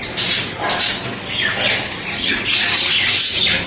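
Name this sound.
budgerigar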